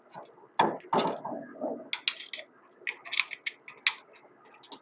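Screwdriver prying at the rear PTO output assembly of an Allis Chalmers 616: irregular metal clicks, taps and scrapes, a few a second, as the stuck assembly refuses to come out.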